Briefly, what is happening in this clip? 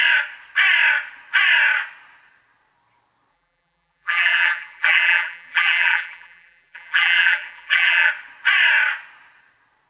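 A crow cawing in sets of three harsh caws, about seven sets with short pauses between them.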